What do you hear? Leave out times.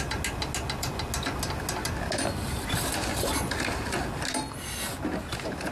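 Honda GC160 engine turned over slowly by its recoil pull rope with the valve cover off, giving light metallic clicking.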